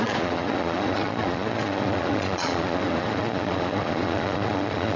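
Steady hum of ventilation in a butcher's workroom, with a few light knocks as a rolled lamb shoulder is handled on a wooden butcher's block. The loudest knock comes right at the start and another about two and a half seconds in.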